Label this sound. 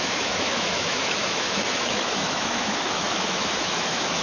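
waterfall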